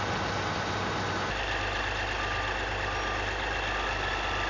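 Steady drone of heavy diesel machinery running, its low end shifting about one and a half seconds in. A few faint short beeps sound in the middle.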